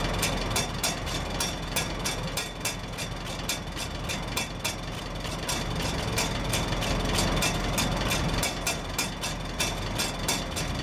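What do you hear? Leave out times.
Farmall Super H tractor's four-cylinder engine idling steadily out of its vertical exhaust stack. A rapid run of clicks rides over the engine note, from the hinged rain-cap flapper bouncing on the exhaust pulses.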